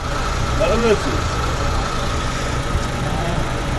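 Daewoo Damas minivan's small three-cylinder engine idling steadily, a low even hum with a faint steady whine above it.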